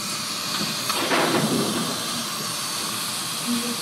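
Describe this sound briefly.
Steady hiss of a dental suction line running, with a few faint clicks of instruments being handled.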